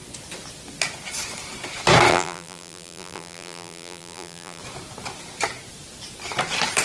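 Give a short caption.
A cardboard tube knocking and scraping on a wooden table as an African grey parrot handles it with its beak, with scattered light taps and clicks. Three louder hollow thumps stand out.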